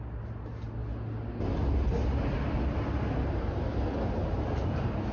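Forrest Master FM10 7-ton electric log splitter running: a steady low motor hum that grows louder and rougher about one and a half seconds in.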